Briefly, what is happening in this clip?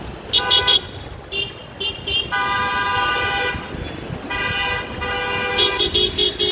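Vehicle horns honking in busy street traffic.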